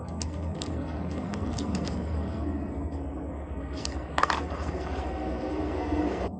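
Light clicks and taps of a smartphone's circuit board and small plastic parts being handled, lifted out of the phone's frame and set down on a table, the loudest cluster of clicks about four seconds in. A steady low background hum cuts off abruptly shortly before the end.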